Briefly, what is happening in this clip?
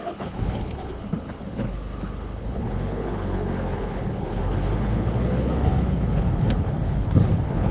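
Car setting off from a standstill and driving on, heard from inside the car: a few clicks as it moves off.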